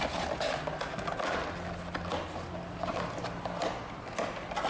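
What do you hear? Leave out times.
White paperboard cartons being handled, folded and set down by hand: irregular taps and clicks of cardboard against cardboard and the steel conveyor frame.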